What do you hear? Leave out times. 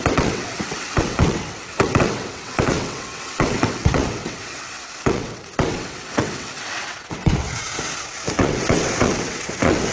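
Professional fireworks display in full barrage.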